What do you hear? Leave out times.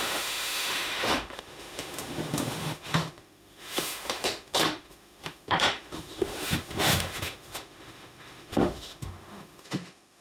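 A large cardboard shipping box being opened: packing tape slit with a knife and the cardboard and packaging handled.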